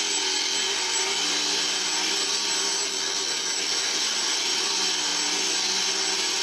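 Meccano model printing machine running. Its small electric motor drives the big cogs through a worm gear, making a steady, noisy mechanical whirr with a slightly wavering hum underneath.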